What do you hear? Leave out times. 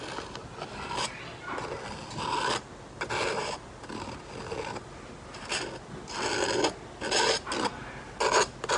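Palette knife scraping and spreading wet acrylic paint across a canvas pad, in a series of short, irregular strokes, some coming in quick runs.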